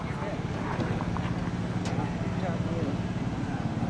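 An engine running steadily with a low, evenly pulsing hum, under background voices.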